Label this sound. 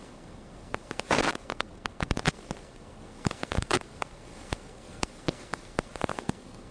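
radio static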